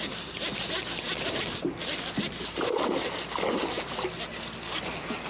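Water splashing and sloshing at the kayak's side, with handling rustle and knocks, as a hooked bass is fought to the boat.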